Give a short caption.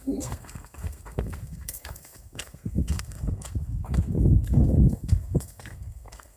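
Footsteps and rustling on a forest path.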